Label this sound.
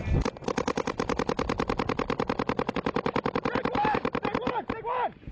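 paintball marker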